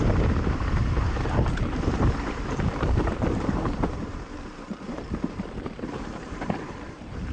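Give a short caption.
Wind buffeting the microphone with tyre rumble and rattling knocks as a Specialized Turbo Levo e-mountain bike descends a leaf-covered dirt singletrack.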